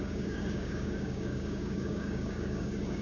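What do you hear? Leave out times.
2003 Hyundai Accent's 1.6-litre four-cylinder engine idling steadily at about 800 rpm, heard from inside the cabin as a low, even hum.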